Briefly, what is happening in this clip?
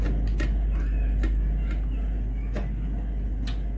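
A hand mixing rice and lentils on a glass plate: scattered small clicks and taps of fingers against the glass, irregularly spaced, over a steady low hum.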